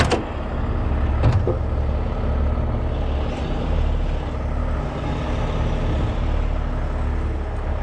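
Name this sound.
truck engine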